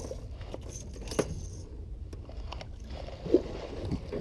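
A few sharp knocks and light rattles of gear in a small metal jon boat as the landing net is handled over the side, over a steady low rumble.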